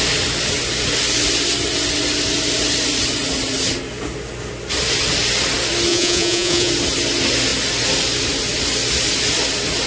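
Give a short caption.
Abrasive blast cabinet gun blasting a small metal part, a steady hiss of compressed air and grit.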